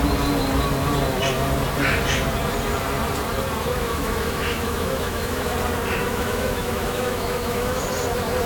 Lavacquerie, France - Bees
Bees on a Passiflore Tree at Les Esserres
Binaural recording with Zoom H6